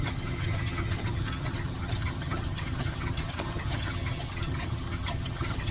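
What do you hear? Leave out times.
HO-scale brass three-truck Shay locomotive and log cars running on model track: faint, regular clicking over a steady low hum.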